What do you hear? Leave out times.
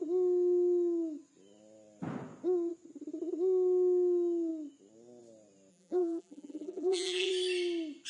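A puter dove (ringneck-type collared dove) cooing repeatedly in a crying-like voice. Each call is a few short stuttering notes ending in one long held low coo, and there are three such calls.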